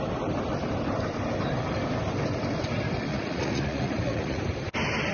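Steady rumbling outdoor noise, like vehicles and engines running, with indistinct voices in it. About four and a half seconds in, it cuts abruptly to louder, harsher noise.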